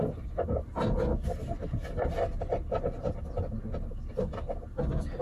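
Cut fingerling potato pieces being gathered by hand off a cutting board and dropped into a frying pan: a run of irregular soft taps and light scrapes.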